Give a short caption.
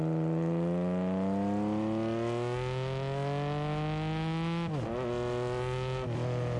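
Honda CBX1000's inline-six engine running through a Pipemasters six-into-six exhaust. It idles with a string of quick throttle blips.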